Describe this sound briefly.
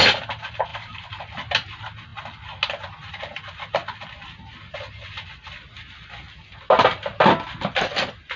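Dishes being washed by hand at a kitchen sink: scattered clinks of plates, a glass and cutlery.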